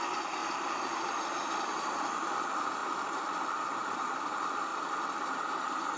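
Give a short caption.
Waldner BioTech Single electric grain mill running steadily, grinding rice into flour.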